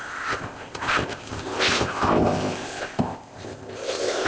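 Cardboard box and foam packing being handled: rustling and scraping with a few sharp knocks about halfway through, as a bundle of drone propellers in foam blocks is set back into its box.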